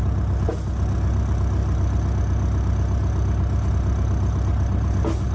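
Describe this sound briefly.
JCB backhoe loader's diesel engine running at a steady speed, with no revving.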